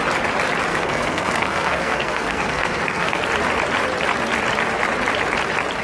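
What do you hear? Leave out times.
A crowd applauding steadily.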